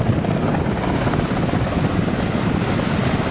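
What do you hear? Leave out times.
A coastguard search-and-rescue helicopter flying close by: continuous rotor noise with a steady engine whine over it.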